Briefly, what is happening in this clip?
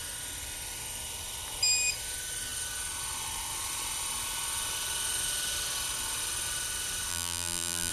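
Esky Honey Bee V2 fixed-pitch electric RC helicopter hovering: a steady high whine from its motor and gears with the whir of the rotor, slowly growing louder.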